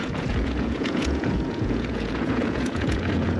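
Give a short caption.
Mountain bike riding fast over a loose dirt trail: wind buffeting the chest-mounted camera's microphone, tyres crunching over loose dirt and gravel, and the bike rattling over bumps with scattered sharp clicks.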